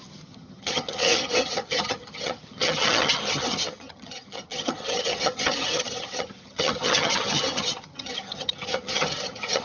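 Pull-start cord of a small gasoline boat engine being yanked again and again, a rasping stroke about every second and a half as the engine turns over without catching: the engine is flooded with fuel.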